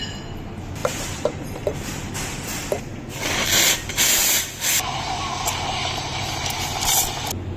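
Simonelli espresso machine's steam wand: a few sharp clicks, then loud hissing bursts as the wand is purged. A steadier hiss follows as it steams milk in a steel pitcher, and it cuts off abruptly near the end.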